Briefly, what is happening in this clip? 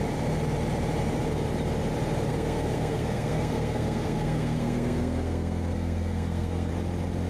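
Jabiru light aircraft's four-cylinder engine and propeller droning steadily at reduced power on approach, heard from inside the cockpit.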